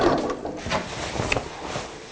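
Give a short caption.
Electric domestic sewing machine stitching a hem in cotton fabric. It runs in spurts, its motor whine rising and falling as the speed changes.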